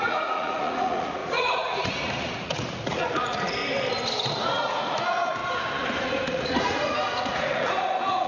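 A basketball being dribbled on a sports-hall floor during live play, with players' voices calling out over it, all echoing in a large gym.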